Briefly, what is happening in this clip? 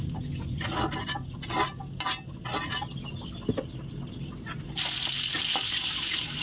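Metal spatula scraping and clinking in a wok.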